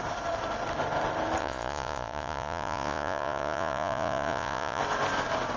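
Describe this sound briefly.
1988 Porsche 911's air-cooled flat-six heard from inside the cabin, rising and falling in pitch several times as it accelerates through the gears and lifts for corners. A steady hiss of wet tyres and spray runs underneath.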